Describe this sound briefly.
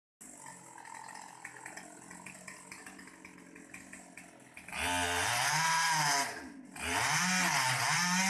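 Small two-stroke chainsaw, a Stihl 020T, idling.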